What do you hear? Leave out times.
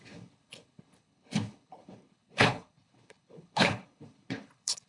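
Hands kneading and stretching clear slime: irregular wet squelches and sharp pops in uneven clusters.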